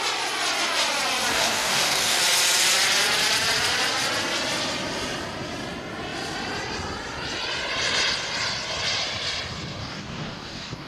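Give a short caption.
Model jet turbine of about 30 kg thrust, powering a radio-controlled scale Dassault Mirage 2000, whining in flight. It fades.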